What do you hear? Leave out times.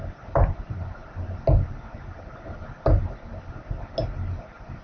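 A metal fork clinking and scraping against a ceramic bowl while eating scrambled eggs.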